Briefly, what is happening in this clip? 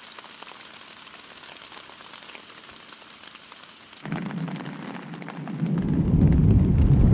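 Thunderstorm.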